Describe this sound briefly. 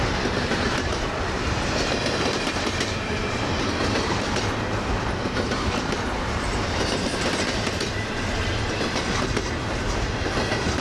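Freight train cars rolling steadily past at close range: a continuous rumble with wheels clicking over rail joints.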